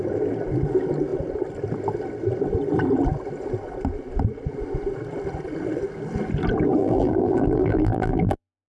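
Underwater bubbling and gurgling heard through a camera housing, the sound of divers' exhaled air bubbles, with scattered sharp clicks. It grows louder near the end, then cuts off suddenly.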